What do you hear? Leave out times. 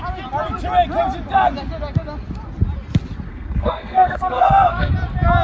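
Footballers' voices calling out indistinctly across the pitch.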